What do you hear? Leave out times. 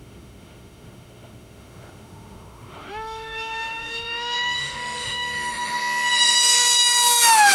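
High-pitched whine of an RC foam jet's 2400 kV brushless electric motor and 6x5.5 propeller on a 4S LiPo at high speed.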